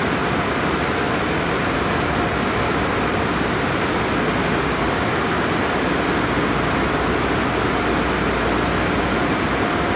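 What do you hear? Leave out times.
Automatic tunnel car wash running: spinning foam brushes and hanging cloth strips scrubbing a car while water jets spray it, a steady, even rush of noise with a faint steady hum under it.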